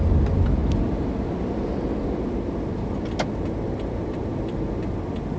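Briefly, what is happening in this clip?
Car engine and road noise of traffic moving off from a set of lights.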